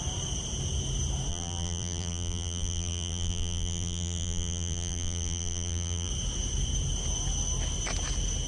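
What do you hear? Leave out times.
Steady, high-pitched drone of an insect chorus over a low outdoor rumble, with a few faint short rising-and-falling calls in the distance.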